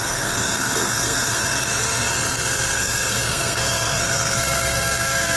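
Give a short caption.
Small liquid-circulation pump running steadily, pushing water and air bubbles through a tank holding an ultrasonic transducer. It gives a steady motor hum with several high steady tones, and faint high whines that slowly rise and fall.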